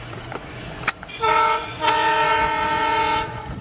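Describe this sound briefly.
Locomotive air horn sounding as the train approaches.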